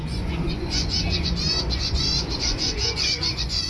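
A flock of finches, mostly zebra finches, chirping busily, with many short calls overlapping in quick succession.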